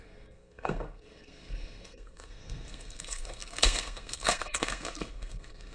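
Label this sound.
trading cards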